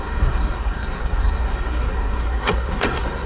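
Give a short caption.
Car door being opened: two sharp clicks.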